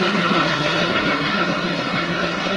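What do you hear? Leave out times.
Container freight train's wagons rolling away on the rails, a steady rumble of wheels on track with a steady high tone over it, slowly fading.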